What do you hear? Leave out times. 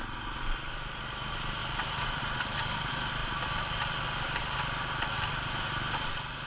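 A paint-striping rig's small gas engine running steadily.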